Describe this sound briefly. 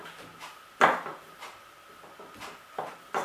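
Metal spoon knocking and scraping against a metal ring mould and its base while spreading diced cooked chicken.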